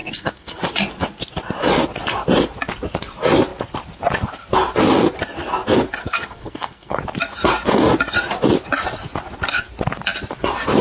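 A person slurping noodles and broth from a ceramic spoon and chewing, close to the microphone, in short irregular bursts every half second to a second.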